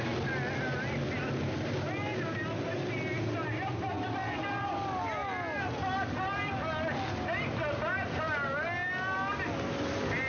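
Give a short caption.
IMCA Modified dirt-track race cars racing, a pack of engines revving with pitches rising and falling as the cars pass.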